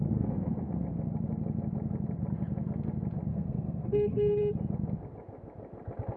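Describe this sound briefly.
Motorcycle engine running on the move.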